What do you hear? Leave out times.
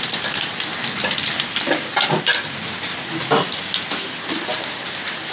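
Rainwater dripping from trees after rain, irregular pattering taps on leaves and surfaces over a faint hiss, the drops shaken loose by the wind.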